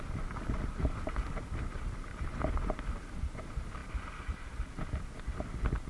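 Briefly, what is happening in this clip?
Mountain bike riding over a dirt forest singletrack: steady wind and trail rumble with frequent small rattles and knocks from the bike over the rough ground.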